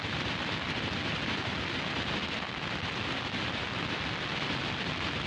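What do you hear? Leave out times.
Steady rushing of a cold lahar flood: muddy water and volcanic debris pouring down the river channel.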